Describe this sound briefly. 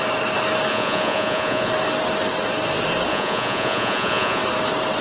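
Jet aircraft turbine running steadily.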